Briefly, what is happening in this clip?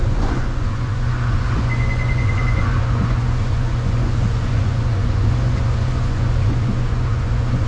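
City bus driving along: steady engine and road rumble.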